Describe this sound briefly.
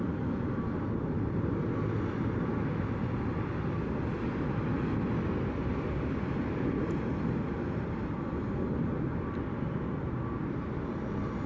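Airbus A330-243's Rolls-Royce Trent 700 jet engines heard as a steady, low-pitched rushing noise while the airliner lands and rolls out along the runway.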